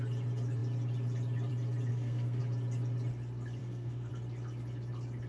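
Aquarium filter running: water trickling and dripping into the tank over a steady low motor hum, slightly quieter from about halfway.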